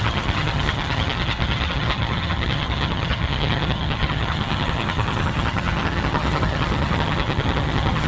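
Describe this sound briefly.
Bulleid Battle of Britain class steam locomotive 34067 Tangmere hauling its train: first a steady rumble of the approaching train with birds chirping.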